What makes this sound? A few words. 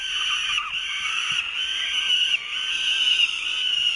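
falcon chick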